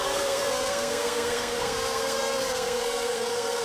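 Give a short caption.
FPV miniquad's brushless motors and propellers whining in flight, several close tones drifting up and down in pitch with the throttle, over a rush of wind on the onboard microphone.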